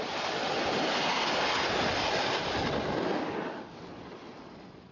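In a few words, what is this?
rushing noise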